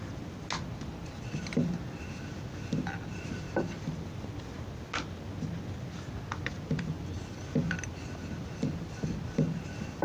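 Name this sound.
rolling pin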